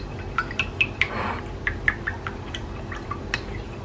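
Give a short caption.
Spoon beating an egg in a ceramic plate: irregular clicks and taps of the spoon against the plate, with light sloshing of the liquid egg.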